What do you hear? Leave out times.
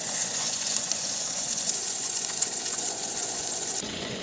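Fish and sliced onions sizzling as they fry in hot oil in a pan.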